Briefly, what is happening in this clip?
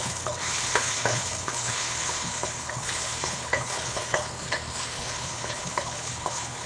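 Minced garlic sizzling in hot oil in a wok, with a wooden spatula stirring it and clicking against the metal.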